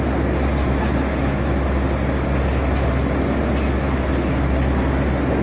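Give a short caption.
Steady low rumble with an even background noise over it, unchanging throughout, with a few faint ticks.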